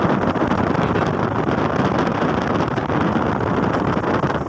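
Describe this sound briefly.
Wind buffeting the microphone: a steady, loud rush of noise.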